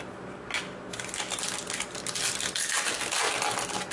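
A foil trading card pack being opened and its hockey cards slid out and flipped through: a couple of light ticks, then a rapid crisp rustle of crinkling wrapper and cards clicking against each other, building to its loudest about two and a half to three and a half seconds in.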